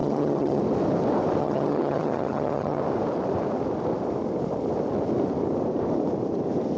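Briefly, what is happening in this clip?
Steady loud rush of wind on the microphone mixed with the hiss of sliding over packed snow, while descending a groomed ski run.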